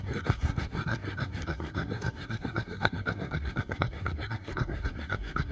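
A pug panting hard with its tongue out, in fast, even breaths close to the microphone: a short-nosed dog cooling itself down in warm weather.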